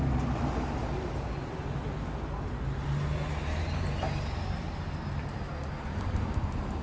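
Street traffic: vehicles driving past with a steady low engine hum and road noise.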